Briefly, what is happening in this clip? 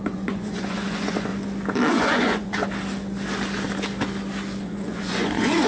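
Zippers and Oxford fabric of a laptop backpack being handled: scratchy rustling and zipping.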